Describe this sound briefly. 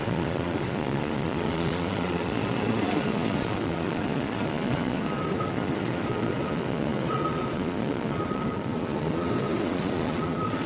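Heavy vehicle engine running steadily.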